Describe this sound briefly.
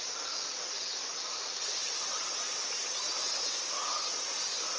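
Steady outdoor ambience dominated by a high-pitched insect chorus.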